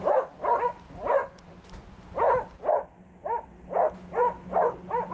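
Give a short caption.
Australian Shepherds barking in play while they wrestle: short sharp barks in quick runs of several, broken by pauses.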